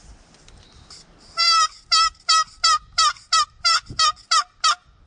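Wooden turkey box call worked in a series of about ten yelps, roughly three a second, each note breaking from a higher to a lower pitch: an imitation of a hen turkey's yelp, made to bring in a gobbler.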